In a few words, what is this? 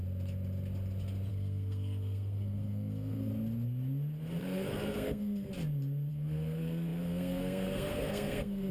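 race car engine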